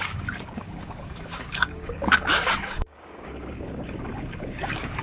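Kayak paddles dipping and splashing in sea water beside an inflatable kayak, a few irregular splashes over a steady wash of water. The sound drops out abruptly for a moment about three seconds in.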